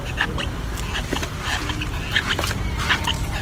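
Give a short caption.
Baby macaque making short, scattered high squeaks and small mouth clicks while sucking on a milk bottle.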